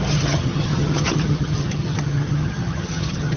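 Dry fallen leaves crackling and clicking as a macaque picks through the leaf litter by hand, with a sharper click about a second in, over a steady low outdoor rumble.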